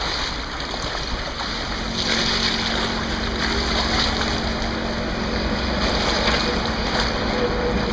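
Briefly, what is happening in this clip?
Men in waders sloshing through a shallow river, water splashing around their legs, over a steady rumble of wind on the microphone.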